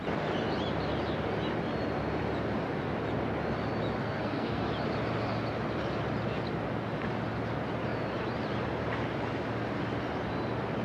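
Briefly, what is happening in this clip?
Steady outdoor background noise with small birds chirping again and again.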